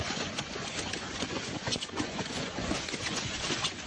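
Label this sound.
plastic wrapper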